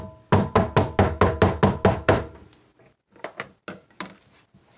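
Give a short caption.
A silicone loaf mold full of hot process soap being rapped down on a countertop to settle the soap: one knock.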